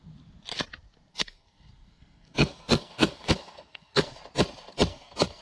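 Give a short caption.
A mud-caked Glock 17 9mm pistol, just pulled from a creek, firing into the water.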